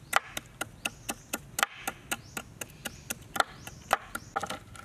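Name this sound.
knife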